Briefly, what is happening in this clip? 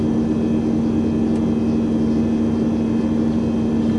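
Bow-mounted electric trolling motor running with a steady, even hum.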